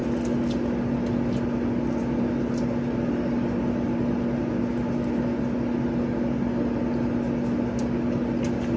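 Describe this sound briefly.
Electric fan running with a steady hum, under frequent small clicks and mouth sounds of eating fried seafood with the fingers.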